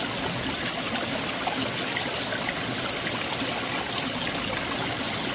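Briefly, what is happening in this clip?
Mountain valley stream flowing steadily, with a clear, bubbling babble like marbles rolling.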